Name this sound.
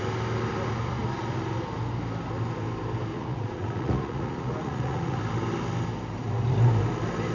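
tractor engine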